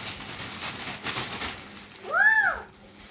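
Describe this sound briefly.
Plastic courier mailer bag rustling and crinkling as it is shaken and emptied, with a plastic-wrapped T-shirt pulled out.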